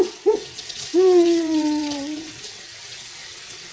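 A steady stream of liquid running from a small tap, as the spigot of a kombucha dispenser is rinsed with hot tea. Two short rising tones sound near the start, then a held, slightly falling tone for about a second and a half.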